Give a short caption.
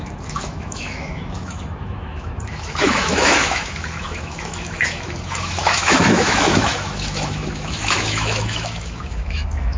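Water sloshing and splashing in an inflatable paddling pool as a child wades through it.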